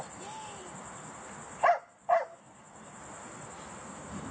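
A dog barking twice in quick succession about one and a half seconds in, with a few fainter short yips before, over a steady high-pitched drone of insects.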